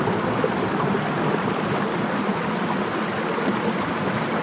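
Flowing stream water rushing steadily.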